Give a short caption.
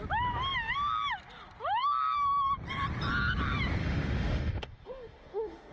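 A slingshot-ride rider screaming.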